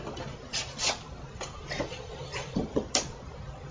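Paper mailing envelope rustling and crinkling in the hands as it is opened and a smaller envelope is slid out, in a string of short irregular scratches with a sharper crackle about three seconds in.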